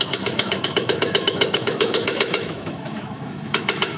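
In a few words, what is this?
power tool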